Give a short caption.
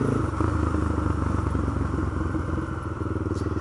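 Honda CB300's single-cylinder engine running at low road speed.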